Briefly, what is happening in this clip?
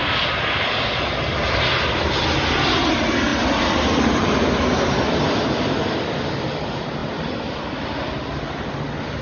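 Twin-engine jet airliner on landing approach passing low overhead.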